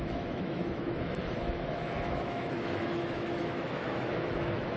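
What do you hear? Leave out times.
Boeing 787-9's GEnx jet engines at taxi idle.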